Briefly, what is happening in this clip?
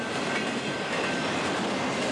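Railroad cars of a passing train rolling by, wheels clattering on the rails with steady high wheel-squeal tones over the rumble.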